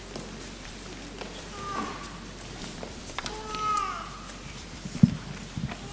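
Children's footsteps and shuffling on wooden steps as they sit down, with a few brief high-pitched child voices, each falling in pitch, and a single sharper knock about five seconds in.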